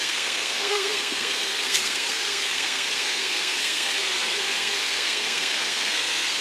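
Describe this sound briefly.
Steady high hiss of summer forest ambience.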